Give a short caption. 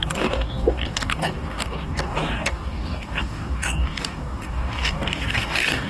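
Close-up chewing and crunching of fried dried squid: irregular crisp crunches and mouth clicks throughout, a few louder bites standing out.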